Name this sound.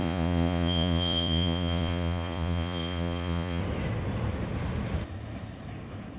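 freight train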